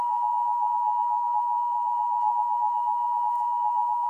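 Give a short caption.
Emergency Alert System attention signal.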